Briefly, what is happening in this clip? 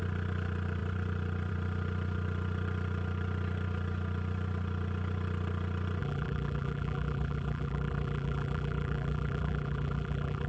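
Ford Fusion's turbocharged 2.0-litre EcoBoost four-cylinder engine running steadily at a constant speed.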